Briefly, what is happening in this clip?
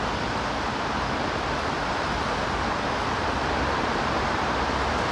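Steady rain falling on wet paving, an even hiss that holds without a break, with a low rumble underneath.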